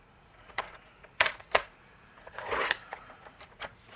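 Paper trimmer cutting a sheet of patterned paper: a few sharp clicks as the paper and cutting arm are set, then the short hiss of the cut about two and a half seconds in.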